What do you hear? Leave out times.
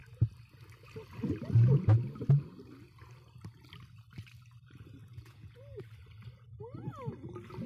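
Pool water heard from a camera submerged inside a homemade waterproof case: a muffled, low gurgling rumble, with a few louder sloshing surges as swimmers kick past and some sharp clicks.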